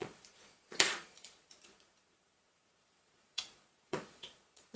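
A few short, sharp clicks and taps of small hobby tools on a plastic cutting mat, the loudest about a second in as a tool is set down. Near the end, a hobby knife clicks on the mat as it trims a tiny plastic valve-stem part to length.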